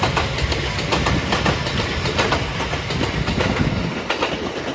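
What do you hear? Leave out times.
JR West 227 series 'Urara' electric train passing close by.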